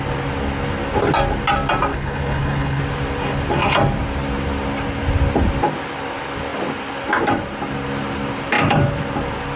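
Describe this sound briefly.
Irregular metal clicks and knocks from a replacement inner tie rod being handled and slid into place on a Ford F-150's steering rack, over a steady low hum.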